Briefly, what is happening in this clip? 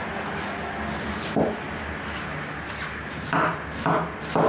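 Cleaver chopping watermelon on a wooden cutting board: a single knock.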